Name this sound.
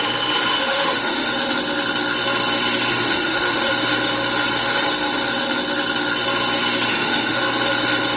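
bench grinder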